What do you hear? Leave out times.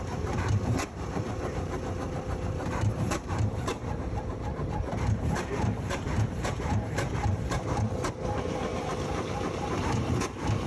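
25 HP Field & Brundage single-cylinder hit-and-miss engine with a cam-stopper governor running, its exhaust giving sharp pops.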